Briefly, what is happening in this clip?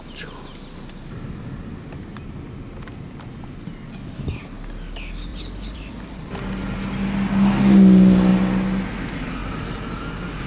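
A motor vehicle passing close by on the road.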